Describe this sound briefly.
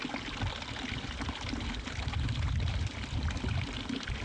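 Wind buffeting a camera microphone in irregular low gusts over a steady rushing hiss.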